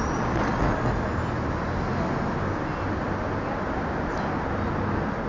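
City street traffic: a steady, loud wash of car engines and tyre noise.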